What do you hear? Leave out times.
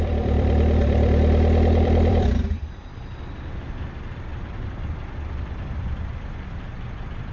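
Turbocharged Honda Civic four-cylinder engine running on its first start after the build, revved in five quick throttle blips.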